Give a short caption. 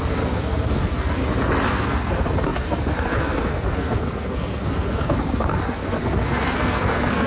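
Veteran car running along a road: a steady engine and road rumble.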